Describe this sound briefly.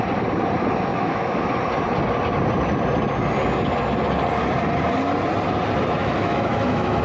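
Volvo motor grader's diesel engine running under load as the machine drives, its revs rising and falling with a high whine that climbs and drops with them.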